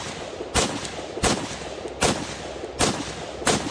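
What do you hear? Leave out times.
Beretta ARX-100 rifle fired semi-automatically.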